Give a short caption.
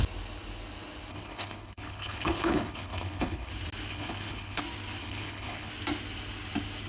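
A metal spoon stirring and scraping minced garlic, nuts and chili frying in oil in a pan, with repeated sharp clinks against the pan.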